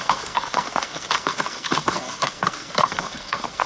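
Horse's hooves clip-clopping on hard ground, a run of irregular sharp knocks several times a second.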